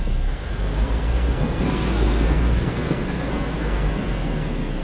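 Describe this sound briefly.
Wind noise on the microphone of a hood-mounted camera, over the low rumble of an off-road vehicle driving along a snowy dirt trail.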